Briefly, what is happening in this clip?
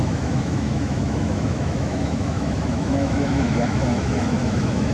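A steady low rumble, with a faint humming tone now and then.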